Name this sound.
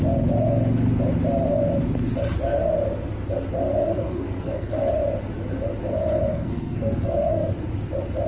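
dove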